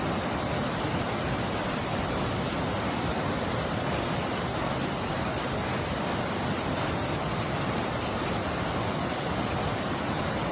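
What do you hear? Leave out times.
Rain falling.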